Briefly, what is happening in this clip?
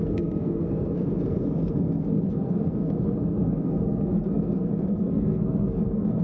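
Airbus A320 cabin noise heard from a window seat over the wing: a steady engine rumble with a faint high whine as the jet taxis onto the runway.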